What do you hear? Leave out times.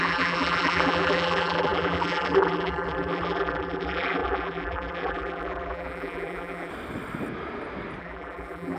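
Boeing 737-500's CFM56-3 turbofan engines at takeoff power: a steady high whine over a rushing jet noise.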